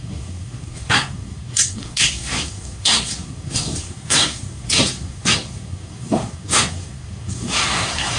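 Footsteps on a workshop floor, about a dozen uneven steps at roughly two a second, starting a little over half a second in.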